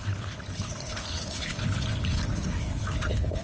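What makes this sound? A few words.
pouring water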